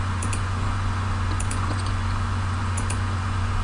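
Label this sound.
mouse click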